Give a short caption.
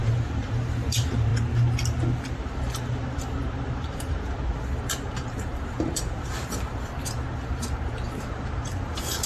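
Close-up eating sounds: chopsticks clicking against a thin aluminium ramyeon pot, with chewing and mouth clicks.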